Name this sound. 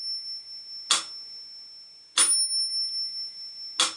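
metronome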